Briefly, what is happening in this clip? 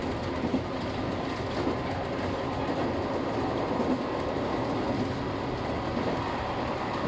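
Tobu 800 series electric train running along the line, heard from inside the front cab: a steady rumble of wheels on rail with occasional clacks over rail joints.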